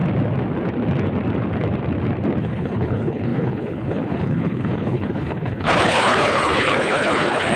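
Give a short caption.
Wind buffeting the microphone and road noise from a moving vehicle: a loud, steady rumbling hiss that turns brighter and harsher for a few stretches.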